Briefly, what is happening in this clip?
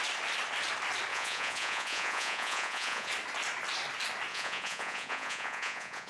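Audience applauding.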